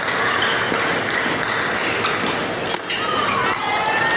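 Table tennis played with sandpaper paddles: the ball gives sharp, irregular clicks off the paddles and the table. Near the end there is a short high squeak.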